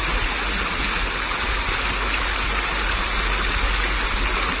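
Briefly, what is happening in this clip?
Steady rushing of flowing water from a small woodland stream, even throughout, with a low rumble underneath.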